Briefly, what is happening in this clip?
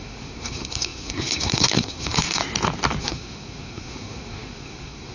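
Foil trading-card pack wrapper crinkling and tearing in two spells.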